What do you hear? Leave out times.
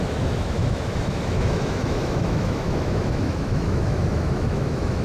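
Surf breaking and washing up the beach, with wind buffeting the microphone as a steady low rumble.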